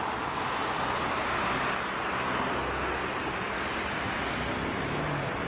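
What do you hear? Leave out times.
Street traffic: cars passing on the road, a steady wash of engine and tyre noise that swells as vehicles go by.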